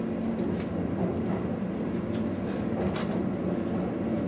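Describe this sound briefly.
Keihan 8000 series electric train running, heard from inside the passenger car.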